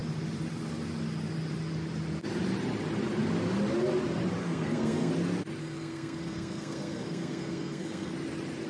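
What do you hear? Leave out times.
A low, steady engine-like hum holding a couple of steady tones.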